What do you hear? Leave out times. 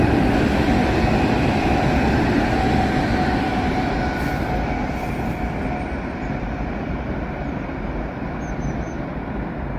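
Train running through the station.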